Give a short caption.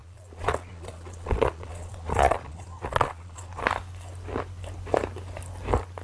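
A person biting and chewing a hard, crunchy food close to a clip-on microphone.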